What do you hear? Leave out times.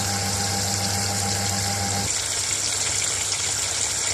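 Chicken curry simmering quietly in a stainless saucepan.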